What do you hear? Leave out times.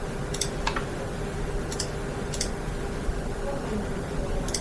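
Computer mouse clicking.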